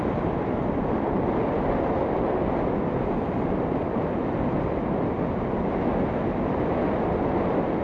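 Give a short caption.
Steady, unbroken rush of wind over a GoPro's microphone, caused by the airflow of a tandem paraglider in flight.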